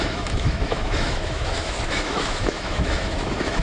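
Electric mountain bike riding downhill over rough ground: wind rumbling on the camera microphone, tyre noise and the bike rattling with many small irregular clicks.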